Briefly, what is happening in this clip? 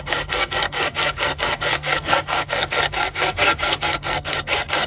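Ghost-hunting spirit box sweeping through radio stations.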